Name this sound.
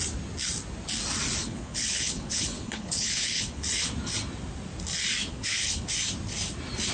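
safety razor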